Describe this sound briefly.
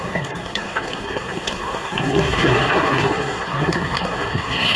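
Scuba diver breathing through a regulator.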